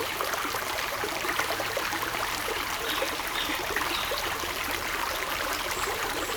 TaoMi Li., 中路坑溼地 Puli Township - sound of streams
Bird calls, Crowing sounds, The sound of water streams
Zoom H2n MS+XY